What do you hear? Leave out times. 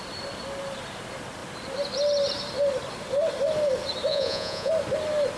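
Dawn birdsong.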